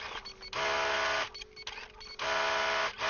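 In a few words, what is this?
sewing machine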